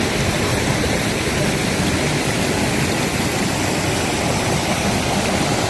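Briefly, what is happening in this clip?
Mountain creek rushing over boulders and small cascading waterfalls.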